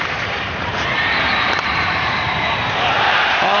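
Crowd noise in a cricket ground, with a single sharp crack of bat on ball about two seconds in. The crowd grows louder near the end as the hit ball runs away to the boundary for four.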